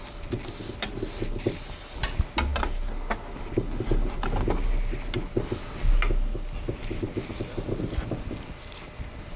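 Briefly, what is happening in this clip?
Wooden changing-table frame being pressed down by hand to seat its side panel onto plastic pegs, giving a run of knocks, creaks and rubbing.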